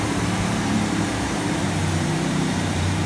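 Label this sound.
diesel train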